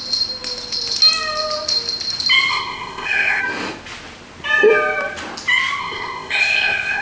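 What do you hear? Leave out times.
Cats meowing, a run of varied calls, some gliding up or down in pitch.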